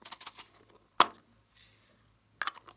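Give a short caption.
Close handling of plastic packaging and slime add-ins: irregular crinkling, tearing and clicking sounds in bursts, with sprinkles shaken out of a clear plastic tube onto the slime.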